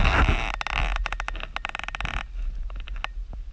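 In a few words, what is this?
footsteps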